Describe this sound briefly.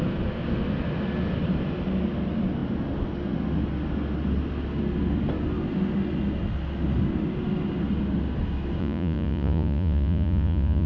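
Diesel engine of a Komatsu PW98MR-6 wheeled excavator running steadily while its hydraulics work the boom, which rises and reaches out with the bucket.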